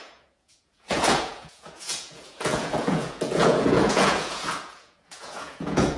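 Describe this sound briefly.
Sheets of old fibreboard floor underlayment being pried up and pulled loose by hand.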